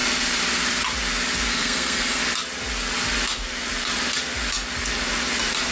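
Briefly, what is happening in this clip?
Butter melting into a simmering garlic, lemon juice and wine sauce in a stainless saucepan, sizzling steadily.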